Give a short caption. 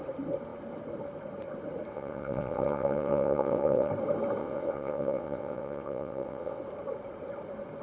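Underwater scuba breathing through a regulator.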